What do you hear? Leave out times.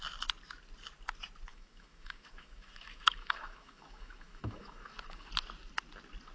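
Canoe being paddled on calm water: faint lapping and dripping from the paddle and hull.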